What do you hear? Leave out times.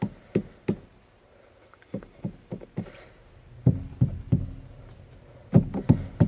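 Clutch and brake pedals of an 82-92 Camaro/Firebird being rocked by hand, the pedal arms knocking in quick runs of three to five.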